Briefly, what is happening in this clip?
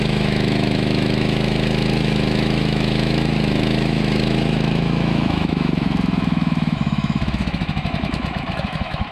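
Woodland Mills HM126 sawmill's 14 hp engine running steadily.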